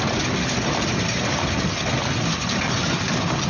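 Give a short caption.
Case IH Puma tractor's engine running steadily under load while it pulls a New Holland small square baler at work, the baler's moving parts adding a continuous clatter of small knocks.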